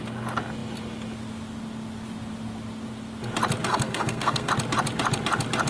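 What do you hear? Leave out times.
Brother PQ1500S straight-stitch sewing machine topstitching a thick denim jeans hem.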